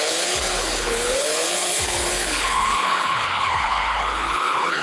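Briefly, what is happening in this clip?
A drift car's engine revving hard, its pitch climbing and falling again and again as it spins donuts, with the tyres screeching and spinning on the asphalt throughout.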